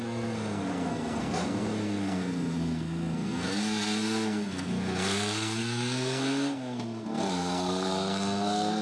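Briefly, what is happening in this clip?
Offroad rally 4x4 engines revving hard, the pitch climbing and falling again and again as the drivers accelerate and shift, with abrupt switches from one car to another.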